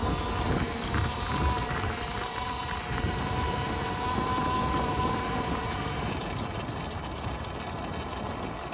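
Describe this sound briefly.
2022 Volcon Grunt electric off-road motorcycle under way: the electric drivetrain's whine rises and falls in pitch with speed over a rumble of tyres on dirt and wind.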